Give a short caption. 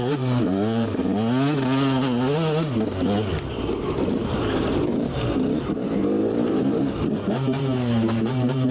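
KTM 125 SX two-stroke single-cylinder dirt bike engine revving up and down constantly while being ridden off-road, its pitch rising and falling with each blip of the throttle.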